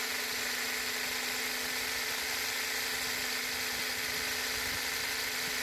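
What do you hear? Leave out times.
A motorised core drill runs steadily as its cylindrical bit grinds into stone.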